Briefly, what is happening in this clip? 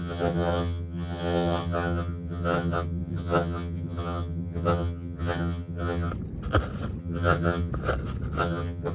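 Walnuts being crushed under a hand-held stone on a wooden board: a run of irregular crunches and scrapes as the stone presses and rolls over the kernels.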